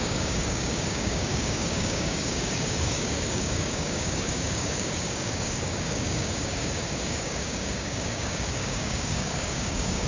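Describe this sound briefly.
Heavy surf breaking over coastal rocks.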